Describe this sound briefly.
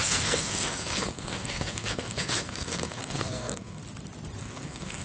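Rustling and crackling of dry grass and reeds, with handling noise, as a hooked fish is lifted from the water and swung in through the bank vegetation.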